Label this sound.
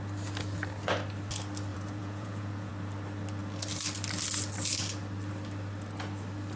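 sprinkles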